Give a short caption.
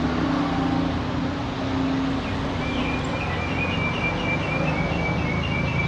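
Steady background hum and rumble.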